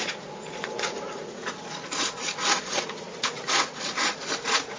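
Hand saw cutting through wood in quick back-and-forth strokes, about three a second.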